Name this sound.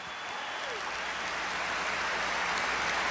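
crowd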